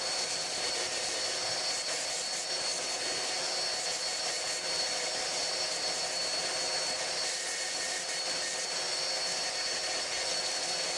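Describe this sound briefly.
Angle grinder fitted with a sanding disc running at a steady high whine while a walnut hammer handle is pressed against it.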